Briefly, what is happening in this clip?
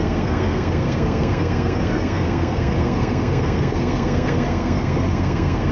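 A vehicle driving slowly on a gravel road, its engine and tyres making a steady low rumble.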